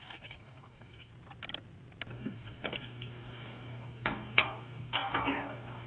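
Light clicks and knocks of handling at a stopped wood lathe as an ash bowl is taken off the chuck, with the loudest knocks about three quarters of the way in. A faint low steady hum comes in about halfway.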